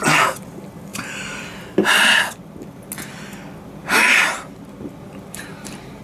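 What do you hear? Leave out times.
A man's loud breathy exhalations or gasps after gulping from a can of fizzy strong chu-hi.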